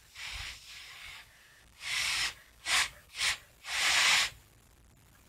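A person's breath: four short airy exhales or puffs of blowing, two of them quick and close together, the last one the longest.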